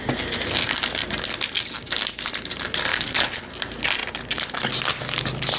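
Foil Pokémon card booster-pack wrappers crinkling as they are handled, with one pack torn open by hand.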